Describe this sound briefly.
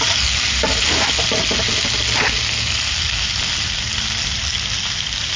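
Fish heads and potatoes sizzling in spiced oil in a metal kadai, with a few clicks of a metal spatula against the pan.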